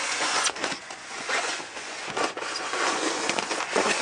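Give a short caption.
Polystyrene foam packing trays being handled and pulled apart: foam rubbing and scraping against foam.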